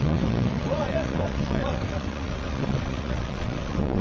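A vehicle engine running steadily under a low rumble, with people's voices calling out in the background.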